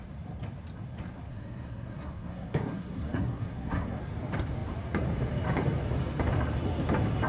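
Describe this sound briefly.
Steam locomotive passing slowly at close range: a steady hiss of steam with a beat of knocks and clanks from the wheels and motion.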